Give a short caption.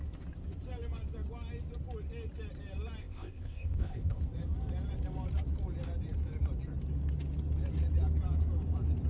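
Road and engine noise of a moving car heard from inside the cabin.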